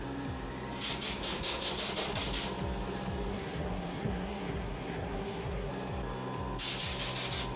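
Haas CNC vertical mill running its spindle while an end mill face-mills an aluminium plate under flood coolant, a steady machine hum with a couple of held tones. A harsh, fast-pulsing hiss of cutting comes in twice, about a second in and again near the end.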